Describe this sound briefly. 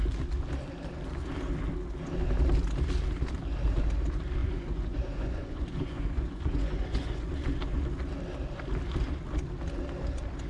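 Wind rushing over the microphone while a mountain bike rolls along a dirt singletrack.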